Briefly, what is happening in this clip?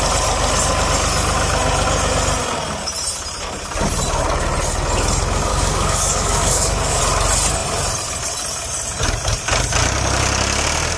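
NH Ghazi (Fiat 480) 55 hp tractor's diesel engine running steadily under load while pulling a tine cultivator through the field.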